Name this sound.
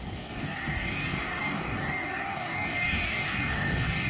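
jet airliner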